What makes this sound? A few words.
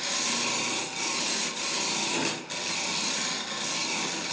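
wood lathe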